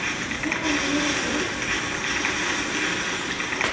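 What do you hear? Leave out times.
Rustling, crunching dry-leaf sound in uneven surges, from an interactive leaf-projection installation responding to feet moving through the projected leaves.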